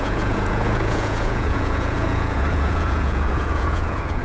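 Motorcycle engine running while the bike rides over a dirt trail, with steady wind rush on the microphone.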